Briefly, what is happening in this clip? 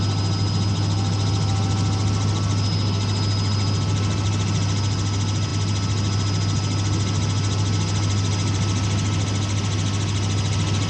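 Helicopter in flight, heard from inside the cabin: a loud, steady drone with a strong low hum and a thin, constant high whine on top.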